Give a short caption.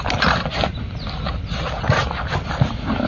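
Gear being packed into a canvas-and-nylon backpack by hand: scattered rustling of fabric and small clicks and bumps of items.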